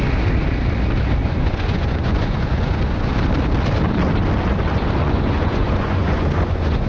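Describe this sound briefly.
Rental go-kart engine running at racing speed, with heavy wind rush on the microphone; the engine note rises and falls faintly as the kart speeds up and slows.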